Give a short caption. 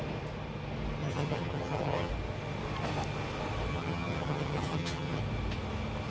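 Single-car diesel railcar running along the line, heard from inside: a steady engine drone that shifts in pitch a few times over the rumble of the wheels, with a few faint clicks.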